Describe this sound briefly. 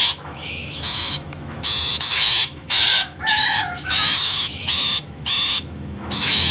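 Long-tailed shrike (pentet) calls from a bird-trapping lure recording: loud, harsh call notes in many short bursts with brief gaps, and some quick warbling phrases between them.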